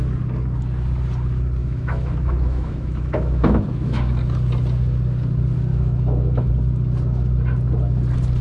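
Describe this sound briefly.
Fishing boat's engine running with a steady low drone. Scattered short clicks and knocks from tackle and handling on deck sound over it, along with distant voices.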